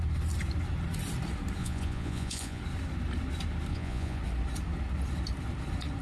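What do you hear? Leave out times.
Scattered small clicks and crackles of fingers picking meat and bits of bone from a cooked goat head on a plastic plate, with chewing.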